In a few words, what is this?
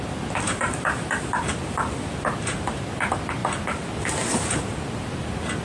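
clicks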